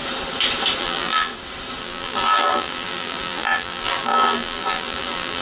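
Metal parts clinking and knocking as a lathe toolpost and a boring-bar holder are handled and fitted together on a workbench: about seven short knocks, uneven in spacing, over a steady hiss.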